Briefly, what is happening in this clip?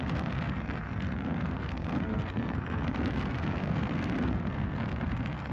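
Steady, loud wind buffeting the microphone.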